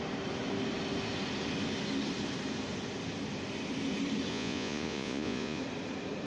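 České dráhy passenger coaches rolling past along the platform track, with a steady noise of wheels running on the rails.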